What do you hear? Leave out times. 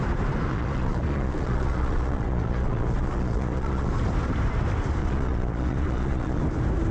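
Bus engine and road noise with passengers' voices inside the cabin.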